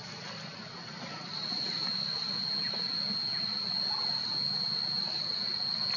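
Cicadas droning: a steady, high-pitched whine held at one pitch, which grows clearly louder about one and a half seconds in.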